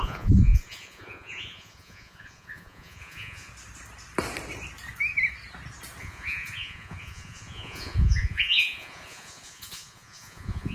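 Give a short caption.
Small birds chirping in short scattered calls. A few low muffled thumps cut in.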